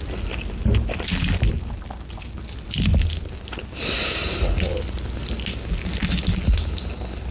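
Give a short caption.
Close-miked eating of sauced chicken wings: bites, chewing and wet mouth smacks, with irregular sharp clicks and crunches.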